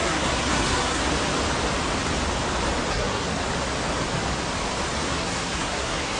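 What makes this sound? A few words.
stream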